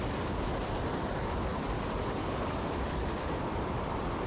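River water rushing over a rock ledge and through small falls close to the microphone, a loud, steady noise that does not let up.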